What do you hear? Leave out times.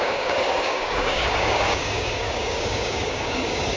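A train running close by on the line, its wheels clicking and rumbling over the rails.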